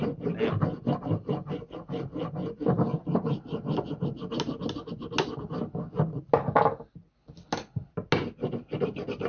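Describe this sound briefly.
A hatchet's wooden handle being burnished by brisk back-and-forth rubbing with another piece of wood, wood on wood in rapid scratchy strokes, with two short breaks. The rubbing presses down the grain and brings up a shine without oil or wax.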